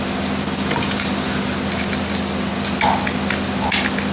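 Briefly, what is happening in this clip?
Small screwdriver driving screws into a laptop hard drive's metal caddy: scattered light clicks and ticks of metal on metal, with a couple of stretches of faint scraping as screws are turned in.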